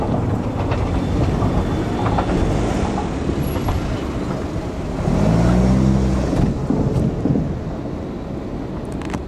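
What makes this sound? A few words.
train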